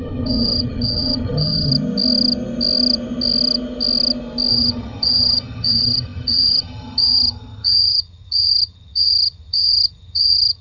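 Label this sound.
cricket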